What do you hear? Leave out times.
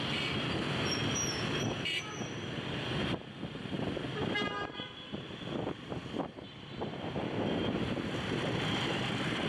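Motorbike ride through dense scooter and car traffic: a steady rush of engine and road noise, with vehicle horns tooting now and then.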